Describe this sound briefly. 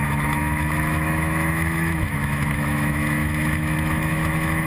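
A racing Suzuki SV650's 645 cc V-twin engine, heard from on the bike with wind rush. Its note stays lower and wavers through a leaned-over corner.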